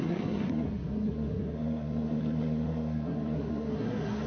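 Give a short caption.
ATV engines running and revving as the quads churn through deep mud.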